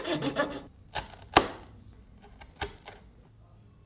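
Quick rasping strokes of a hand saw cutting through a wooden handle, stopping about a second in, followed by four sharp wooden knocks, the loudest about halfway through.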